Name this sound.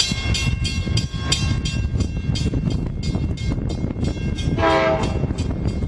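train horn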